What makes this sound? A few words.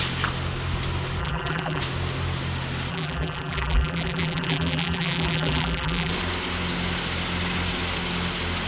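lawn mower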